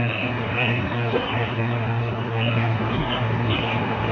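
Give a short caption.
Outdoor ambience by moving water.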